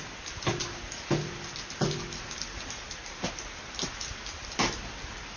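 Scattered, irregular light taps and clicks over a steady hiss, with one sharper, louder knock about four and a half seconds in.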